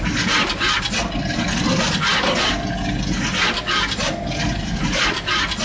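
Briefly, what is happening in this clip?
Juki pick-and-place machine running at full production speed.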